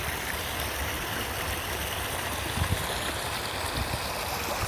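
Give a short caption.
Stream water running over rocks.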